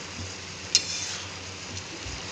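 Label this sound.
frying food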